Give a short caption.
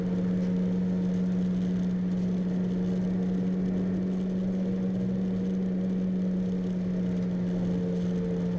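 Track car's engine heard from inside the stripped cabin, driven hard and held at high revs for long stretches.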